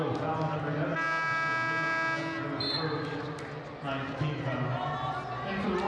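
Basketball arena scoreboard horn sounding once, about a second in, a steady tone lasting just over a second, over the murmur of the gym crowd.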